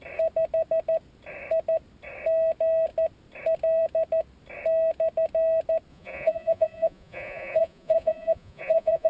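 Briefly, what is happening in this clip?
Morse code sent with a paddle on a Yaesu FT-817D transceiver: a steady single tone, roughly 600 Hz, keyed on and off in quick dots and dashes, with brief hiss from the receiver in the longer pauses.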